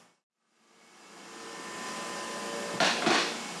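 A moment of dead silence, then a steady background hum fading in, with two short knocks close together about three seconds in.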